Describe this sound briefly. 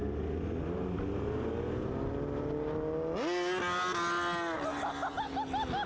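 Sport motorcycle engine accelerating under throttle, its pitch climbing steadily.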